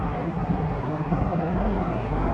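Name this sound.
background noise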